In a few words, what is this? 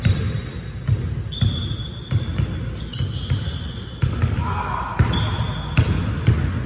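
basketball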